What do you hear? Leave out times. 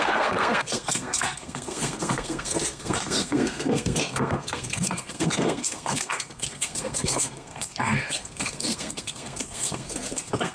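Close-up eating sounds: chewing and mouth smacking on steamed buns, with irregular clicks of a spoon and chopsticks against a glass and plates.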